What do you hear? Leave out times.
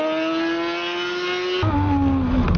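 1000cc superbike engines in Formula 1000 race cars at high revs.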